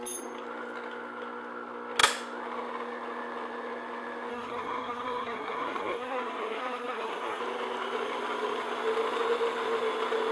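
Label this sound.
stand mixer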